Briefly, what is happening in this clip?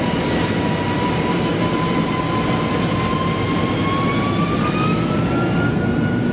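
Boeing 747-400's Rolls-Royce RB211 turbofan engines heard from inside the cabin near the wing.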